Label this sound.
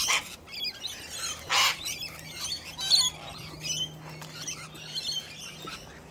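parrots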